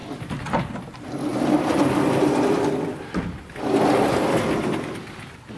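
Sliding chalkboard panels rumbling along their tracks as they are moved up and down, in two long strokes with a short pause between them, after a knock a little under half a second in.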